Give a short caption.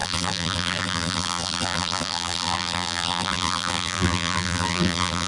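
Hot, just-boiled water pouring in a steady stream into a glass Pyrex dish, splashing over a glass spoon pipe as the dish fills.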